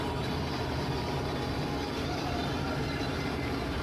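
Diesel engine of a tracked rice combine harvester running steadily as the machine creeps forward onto a steel loading ramp.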